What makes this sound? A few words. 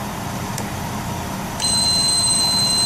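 multimeter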